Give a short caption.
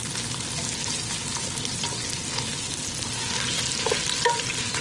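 Whole tilapia frying in hot oil in a pot: a steady sizzle with scattered pops and crackles.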